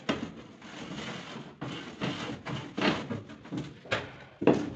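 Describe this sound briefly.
Hand plane shaving the cut edge of an aluminium composite panel sheet, a run of uneven scraping strokes as the edge is trimmed straight.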